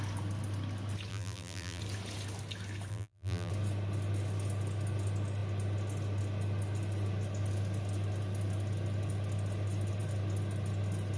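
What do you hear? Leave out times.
Nespresso Krups Inissia coffee machine pumping water through during the descaling cycle: its vibratory pump hums steadily as water pours into the container below.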